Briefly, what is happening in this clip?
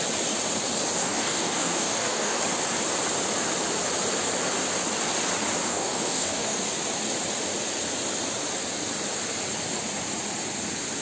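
Steady, even rushing noise with no clear rhythm or pitch.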